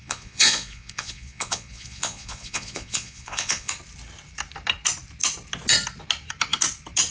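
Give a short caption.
Metallic clicks and clinks of a hand tool working the motor mounting bolts of a Talaria Sting electric dirt bike as they are tightened.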